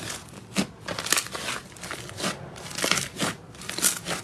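Hands kneading and pressing a large lump of slime, making irregular crackling, crinkly pops, a couple or so each second.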